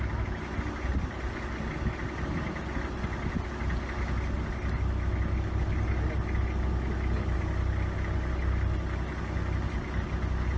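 A vehicle engine idling steadily, a low even hum, with a short knock about a second in.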